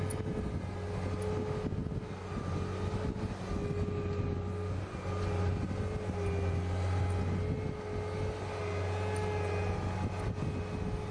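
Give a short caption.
Cat 239D compact track loader's diesel engine running steadily under load, with a steady whine over the low drone and irregular knocking and clatter as it pushes a SharpGrade grading box through soil.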